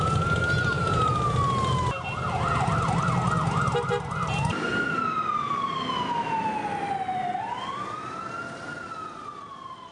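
Emergency-vehicle siren wailing, rising and falling slowly. It switches to a fast yelp for a couple of seconds, over a low rumble of vehicle engines. The rumble drops away about halfway through and the siren fades out gradually near the end.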